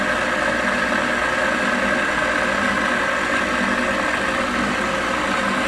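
KitchenAid Heavy Duty stand mixer motor running with a steady hum, driving a fettuccine cutter attachment as a sheet of fresh pasta dough is fed through and cut into strands.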